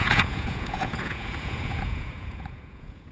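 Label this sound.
wind noise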